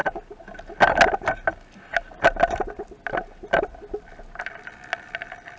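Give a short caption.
Irregular clicking and rattling underwater from a loose camera mount bracket, a small fault in the mount.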